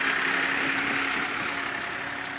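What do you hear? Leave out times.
Small tractor's diesel engine running steadily under load as it pulls a ridger through the soil.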